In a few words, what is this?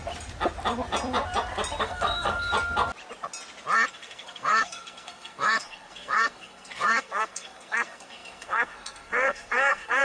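chicken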